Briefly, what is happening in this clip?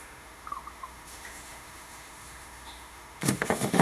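A thin stream of fuel stabilizer trickling faintly into an open snowmobile gas tank.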